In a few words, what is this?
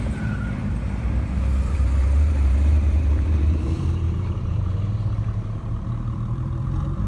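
car engine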